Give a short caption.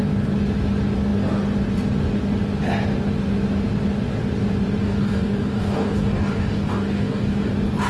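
A man's short, forceful exhales while he does push-ups and squats between burpees.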